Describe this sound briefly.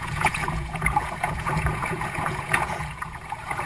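Water sloshing and splashing against a kayak.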